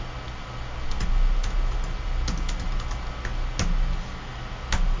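Typing on a computer keyboard: a run of irregular key clicks as a line of code is entered.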